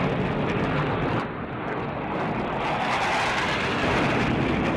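Jet roar from a formation of F-16 fighter jets flying a display pass, a steady rushing noise that dips a little about one and a half seconds in and builds again near the middle.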